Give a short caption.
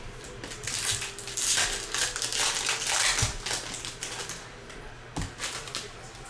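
Baseball card pack wrappers crinkling and tearing, with cards riffling and sliding against each other as packs are opened.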